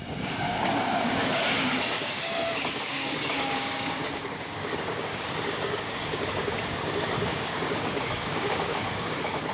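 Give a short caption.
Indian Railways express train of ICF passenger coaches passing at speed, its wheels clattering over the rail joints in a loud, continuous rush.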